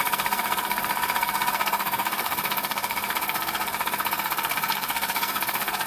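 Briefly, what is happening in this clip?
Mamod ME3 model steam engine running steadily on the bench with a fast, even beat and a hiss of exhaust steam, turning a three-bladed brass propeller in the air.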